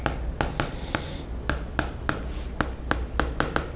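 Stylus tip tapping on a tablet screen during handwriting: a quick, uneven run of light clicks, about three a second.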